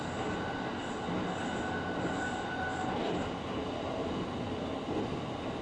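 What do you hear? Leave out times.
Kintetsu Series 23000 Ise-Shima Liner electric train running, heard from inside its front passenger cabin.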